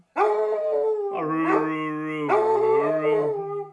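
Basset Hound howling in long held notes that step from pitch to pitch, with a man's lower voice singing along.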